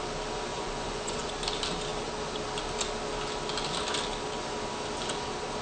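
Computer keyboard keys clicking in short runs of typing, over a steady background hiss.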